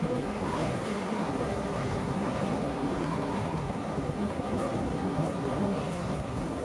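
Steady interior noise of a Mercedes-Benz OH 1626 coach cruising on a highway: tyre and road rumble mixed with engine drone, heard from inside the cabin. Faint light ticks come in near the end.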